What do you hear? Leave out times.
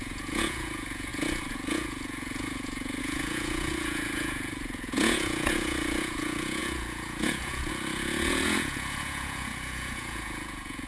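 A 2005 Honda CRF450 dirt bike's single-cylinder four-stroke engine running as it is ridden, its pitch rising and falling again and again with the throttle. Sharp knocks and rattles from the bike jolting over the rough trail come through now and then.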